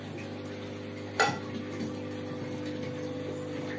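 Steady hum of aquarium pumps and aerators, with one sharp knock about one and a half seconds in.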